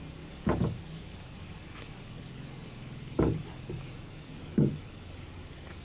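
Dull knocks of a steel motorcycle exhaust, a Kawasaki Ninja R muffler and header pipe, being handled and bumped against wooden planks: four knocks, the loudest about five seconds in.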